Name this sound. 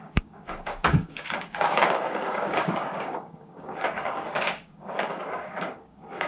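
toy ball track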